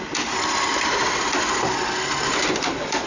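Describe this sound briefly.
Sony SL-2300 Betamax VCR taking in a cassette. The cassette holder clicks down.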